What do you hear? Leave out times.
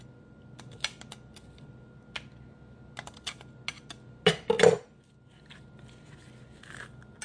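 Metal garlic press clicking and knocking against a stainless steel bowl as garlic cloves are pressed and scraped off.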